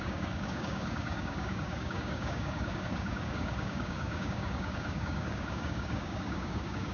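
An engine idling: a steady low rumble.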